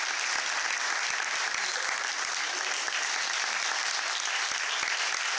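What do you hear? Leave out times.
Audience applauding a youth orchestra.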